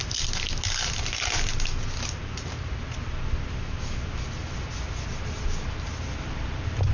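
A trading-card pack wrapper crinkling and tearing for about a second, starting just under half a second in, then the softer rustle of cards slid through the hands.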